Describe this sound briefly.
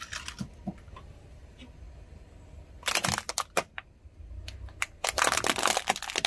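Plastic toys crushed under a slowly rolling car tyre: rapid cracking and crunching in several bursts.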